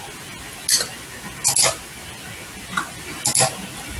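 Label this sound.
computer clicks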